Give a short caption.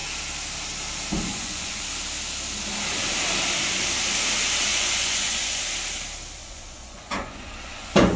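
Dump truck engine running steadily while its raised bed tips out a load of red cinders.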